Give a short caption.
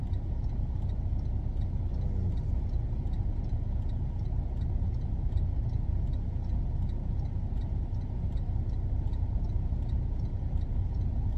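Semi truck's diesel engine running with a steady low rumble, heard from inside the cab while the driver maneuvers to put the trailer in.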